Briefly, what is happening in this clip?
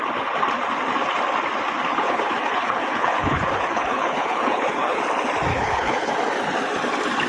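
Muddy water flowing steadily along a small grass-banked irrigation channel, a continuous rushing and gurgling; the water is storm runoff after thunder up in the heights.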